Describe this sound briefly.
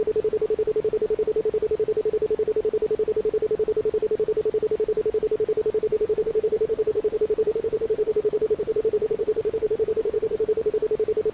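Isochronic tone: a steady 432 Hz pure tone pulsed on and off in rapid, even beats, with no other sound.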